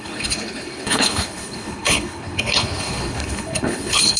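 Small metallic clicks and clinks, about five spread over a few seconds, two of them close together near the end: a surfacing bit and collet nut being handled and tightened onto a CNC router's spindle.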